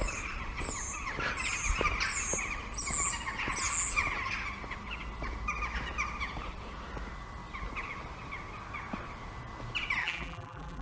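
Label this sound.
bird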